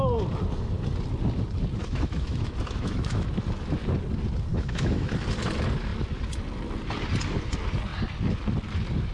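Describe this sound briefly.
Mountain bike rolling fast down a dirt trail: wind buffets the action-camera microphone over a constant rumble of tyres on packed dirt, with frequent clicks and rattles from the bike.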